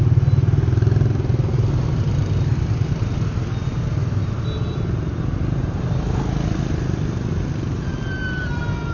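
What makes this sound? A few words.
traffic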